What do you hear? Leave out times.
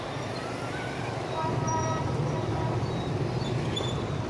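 Dense city street traffic of motorbikes and scooters, with cars and vans among them: engines running in a continuous low rumble, broken several times by short horn toots.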